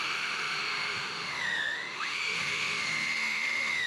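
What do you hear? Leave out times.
Power drill boring holes into a dead tree trunk: a steady motor whine that dips in pitch each time the bit bites into the wood.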